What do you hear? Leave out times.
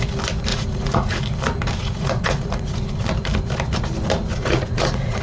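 A deck of tarot cards being shuffled by hand.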